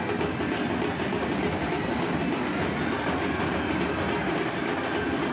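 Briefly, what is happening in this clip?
Loud, unbroken din of a packed rally crowd mixed with rapid, continuous drumming, with no single voice standing out.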